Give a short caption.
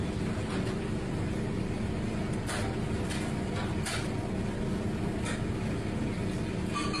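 A kitchen knife knocking and cutting on a plastic cutting board as mackerel are headed and gutted, a few short sharp knocks over a steady low rumble.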